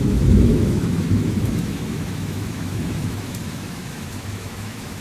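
Thunder rumbling, loudest about half a second in and slowly dying away, over steady heavy rain falling on pavement and parked cars.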